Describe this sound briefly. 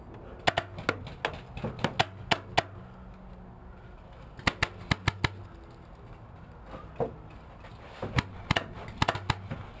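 Paintball markers firing: scattered single shots and quick strings of several shots.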